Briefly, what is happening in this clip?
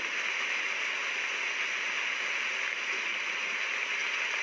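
Steady rain, an even hiss with no distinct drops standing out.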